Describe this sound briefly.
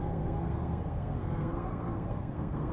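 A Yamaha RX135's single-cylinder two-stroke engine running under way, heard from the rider's seat.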